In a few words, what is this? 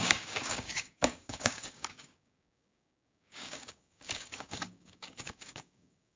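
plastic packaging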